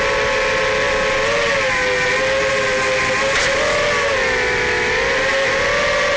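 Racing quadcopter's four brushless motors (Racerstar BR2205 2600KV) spinning 5-inch propellers, a steady whine whose pitch wavers up and down as the throttle is worked in low flight. A short click about three and a half seconds in.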